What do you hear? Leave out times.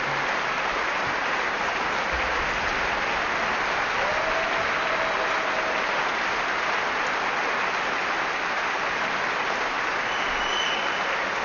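Large concert-hall audience applauding steadily after an orchestral performance: a dense, even wash of many hands clapping.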